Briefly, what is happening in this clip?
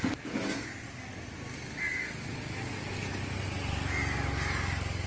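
Crows cawing now and then.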